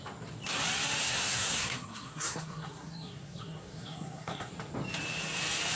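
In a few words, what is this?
power drill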